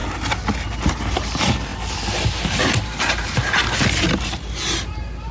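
Handling noise: irregular scrapes, clicks and knocks of a plastic reptile tub and the phone being moved about, dying away about five seconds in.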